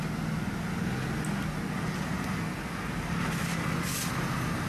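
Tailor's chalk rubbing along cloth against a wooden yardstick as a marking line is drawn, with a scratchy stroke about three and a half seconds in, over a steady low hum.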